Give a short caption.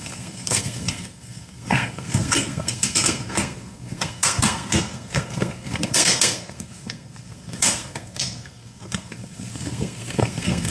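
Irregular clicks and small metallic taps as a range cord's ring-terminal wires and their nuts are handled and fitted onto the studs of an electric range's terminal block.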